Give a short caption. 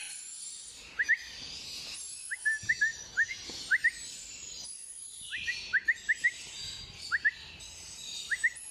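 Red-flanked lorikeet calling with many short, thin, rising chirps, often two or three in quick succession, over fainter high twittering.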